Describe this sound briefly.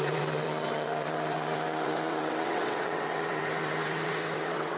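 Outboard motor running steadily at speed on a small boat under way.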